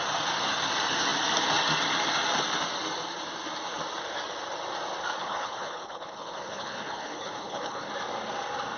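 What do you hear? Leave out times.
H0-scale model trains running on the layout.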